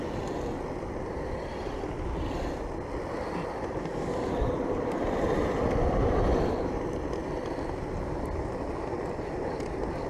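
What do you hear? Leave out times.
Oxelo XT waveboard's two caster wheels rolling on asphalt.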